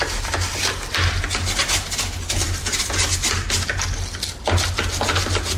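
Small stiff brush scrubbing the clear plastic housing of a Shark Rocket cordless vacuum coated in foaming glass cleaner, in quick, irregular scratchy strokes.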